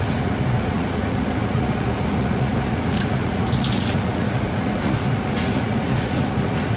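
Electric fan running with a steady hum. A few short, soft clicks of a bite into a soft bread sandwich and chewing come on top of it, mostly around the middle.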